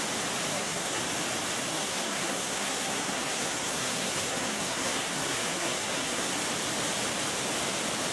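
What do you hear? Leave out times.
Gullfoss, a large two-tiered waterfall, rushing steadily: a loud, even noise of falling and churning whitewater that never lets up.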